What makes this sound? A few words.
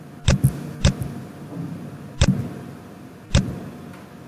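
computer mouse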